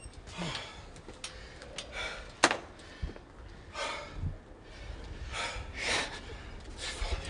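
Cyclists breathing hard with heavy gasping breaths about once a second, catching their breath just after a hard ride. A sharp click sounds about two and a half seconds in.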